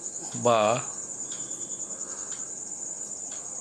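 Crickets trilling steadily: a continuous high-pitched buzz. A single short spoken syllable comes just under a second in.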